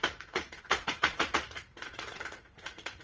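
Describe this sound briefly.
Metal socket wrench clicking and rattling as a nut stuck in it is worked loose.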